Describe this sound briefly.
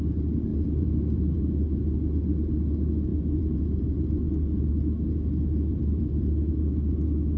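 Steady low roar of a Boeing 737-700's CFM56-7B turbofan engines and rushing air, heard inside the cabin during the climb after takeoff.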